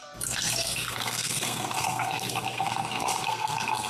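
Energy drink poured from a can into a plastic tumbler: a steady splashing pour that starts about half a second in and runs on.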